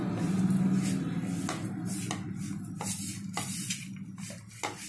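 Fingers rubbing and mixing crumbly roasted gram-flour masala, moistened with a sprinkle of water, against a non-stick pan: a soft scraping rustle with scattered light ticks over a low steady hum. It grows quieter towards the end.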